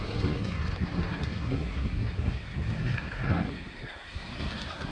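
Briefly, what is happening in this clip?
Wind buffeting the microphone while a full-suspension mountain bike descends a dirt trail covered in dry leaves. The tyres roll and crunch over dirt and leaves, and the bike rattles with frequent short knocks over roots and bumps.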